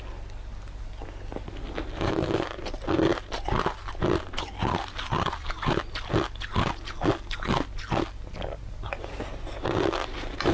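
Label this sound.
ice chewing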